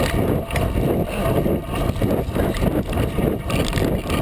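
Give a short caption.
A 36-inch Coker unicycle tyre rolling fast down a dirt-and-gravel trail: a constant loud rumble with rapid clattering, picked up through the frame-mounted camera, with some wind on the microphone.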